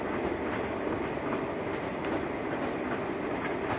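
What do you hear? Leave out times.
Steady running noise of an X73500 diesel railcar under way, heard from inside the passenger cabin: wheels rolling on the rails, with a few light clicks from the track.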